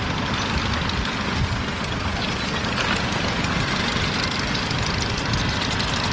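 Vintage tractor's engine running steadily as the tractor drives slowly past close by.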